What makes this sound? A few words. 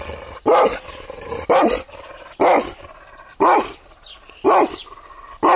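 dog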